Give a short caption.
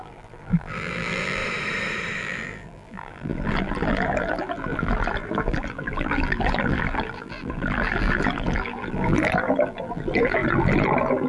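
Scuba diver breathing through a regulator underwater.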